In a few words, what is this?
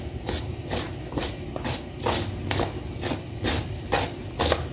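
flour mixing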